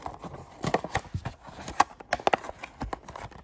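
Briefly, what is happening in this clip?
A toy-car blister pack being torn open by hand: the cardboard backing card ripping and the stiff plastic blister scraping and crackling.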